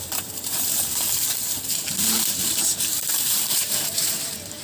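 Bubble wrap and plastic packing crinkling and rustling as they are handled and pulled at on a cardboard parcel, with scattered sharp crackles.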